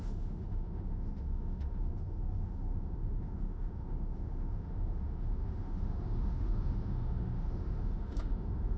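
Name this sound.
car interior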